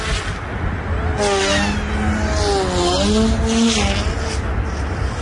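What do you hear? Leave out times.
OMPHobby M2 V2 electric RC helicopter flying overhead, its motor and rotor whine rising and falling in pitch as it manoeuvres, over wind rumble on the microphone.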